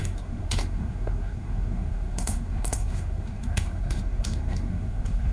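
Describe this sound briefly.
Computer keyboard keystrokes.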